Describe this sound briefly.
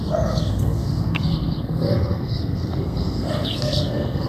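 Small birds chirping again and again over a faint, steady low rumble.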